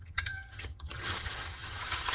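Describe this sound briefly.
Bubble wrap crinkling and crackling with packing tape tearing as a carburettor is unwrapped by hand.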